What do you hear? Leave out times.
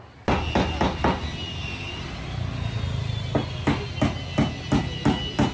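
Sharp, even knocks, like hammer blows.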